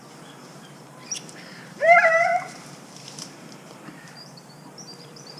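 A dog, one of the working lurchers, gives one short high whine about one and a half seconds in, rising at the start and then held for about half a second. Faint bird chirps follow later.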